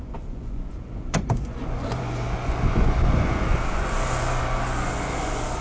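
R179 subway car running on the A line: wheels clicking over rail joints, the sharpest click about a second in, then a loud rush of wheel-and-rail noise with a steady low motor hum.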